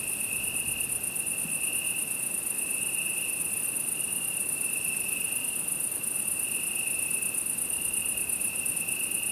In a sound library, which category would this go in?
Soundscapes > Nature